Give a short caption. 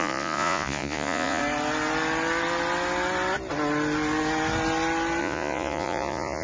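Sports car engines at full throttle in a roll race, rising steadily in pitch through each gear and dropping at several upshifts.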